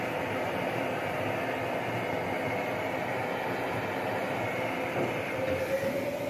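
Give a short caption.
Steady rushing noise of a high-output gas wok burner at full flame, with a faint steady hum in it.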